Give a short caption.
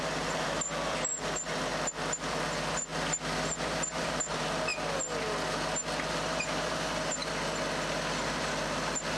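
Hoover potato digger at work behind a tractor: a steady engine drone under continuous metallic clattering and rattling from the digger's chain bed as it lifts and sifts soil and potatoes.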